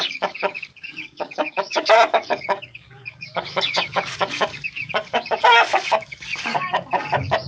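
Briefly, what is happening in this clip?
Chickens clucking in repeated runs of quick, short pulses, with chicks peeping in a steady high twitter.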